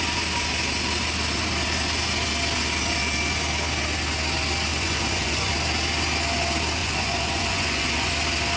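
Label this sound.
bandsaw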